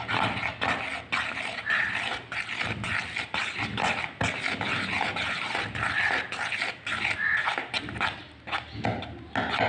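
Plastic spoon stirring thick liquid hand wash in a plastic bowl: irregular clacks and scrapes of the spoon against the bowl, with a few brief squeaks.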